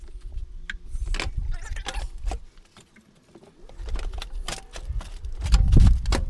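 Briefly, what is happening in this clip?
Metal tools and wooden molding-flask boards clinking, clattering and knocking as they are handled and put away in the storage space under a foundry molding bench.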